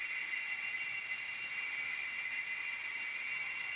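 Small altar bells rung in a sustained peal of several high, clear tones, starting suddenly and beginning to die away near the end: the sanctus bells rung at the elevation during the consecration of the mass.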